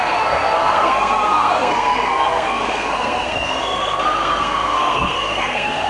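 A concert crowd cheering and screaming, many high-pitched voices overlapping in a steady din.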